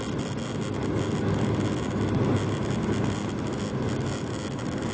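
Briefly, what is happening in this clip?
Inside an airliner cabin on takeoff: engines at takeoff power over the rumble and rattle of the wheels on the runway.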